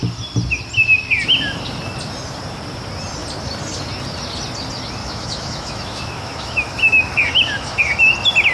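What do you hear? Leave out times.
Forest ambience: small birds chirping in short high calls.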